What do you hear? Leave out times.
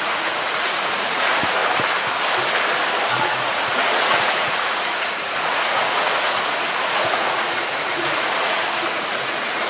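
Steady rush of running and splashing water in a polar bear's pool, with a couple of short sharp knocks as the bear plays with a plastic toy in the water.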